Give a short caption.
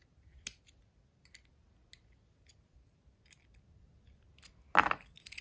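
Small metal clicks and ticks from the Comma 2.0 fidget coin as it is worked by hand and loosened.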